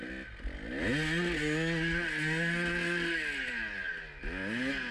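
2018 KTM EXC 300 TPI's single-cylinder two-stroke engine revving. Its pitch rises about a second in and holds steady on the throttle for a couple of seconds, then drops off, followed by a short blip of the throttle near the end.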